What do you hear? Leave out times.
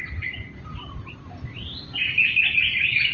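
Wild birds calling over a steady, high-pitched insect drone.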